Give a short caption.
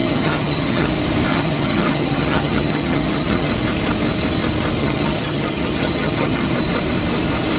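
Milling machine running a boring bar that cuts the bore of a forklift steering axle housing.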